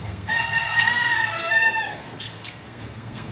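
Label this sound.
rooster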